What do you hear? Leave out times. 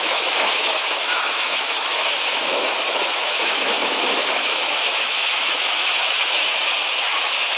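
Heavy rain pouring down steadily: a dense, even downpour with no let-up.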